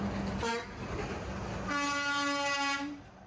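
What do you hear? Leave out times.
Vehicles passing on a street, the engine and road noise building and fading.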